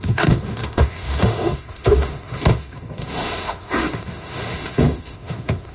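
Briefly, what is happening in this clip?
Cardboard printer box being opened by hand: the packing tape is slit and the flaps are folded back. Irregular knocks and scrapes of cardboard run over a soft rustle.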